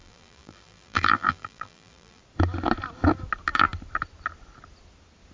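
Handling noise on an action camera's waterproof housing: sharp knocks and scrapes as the camera is turned and repositioned, a short cluster about half a second in and a longer, busier one from about two and a half seconds in.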